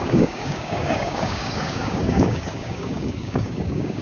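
Small sea waves washing against a rocky shore, with a light breeze buffeting the microphone as a low rumble.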